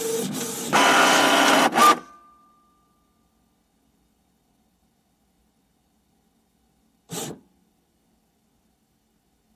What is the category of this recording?
Sound effects > Objects / House appliances